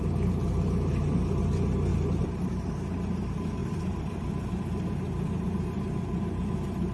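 Diesel engine of a Kubota combine harvester running steadily at idle, a steady low hum that drops slightly in level about two seconds in.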